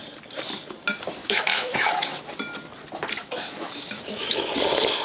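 Chopsticks clicking and clinking against glass bowls, with noisy slurping of noodle soup, the loudest slurp about four and a half seconds in.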